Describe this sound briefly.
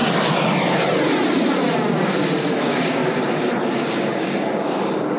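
JETFAN-130 electric ducted fan of a large RC jet model running hard in flight: a loud, steady rushing whine.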